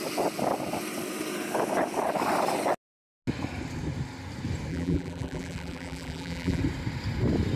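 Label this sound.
combine harvester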